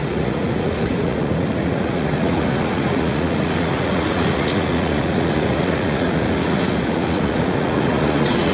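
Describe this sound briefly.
Small waves breaking and washing up on a sandy beach.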